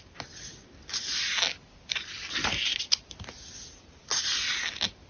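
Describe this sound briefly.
Glossy photobook pages being turned and handled: a string of short, faint paper rustles and swishes with brief pauses between them.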